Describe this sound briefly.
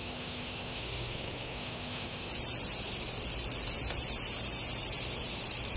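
High-pitched insect chorus.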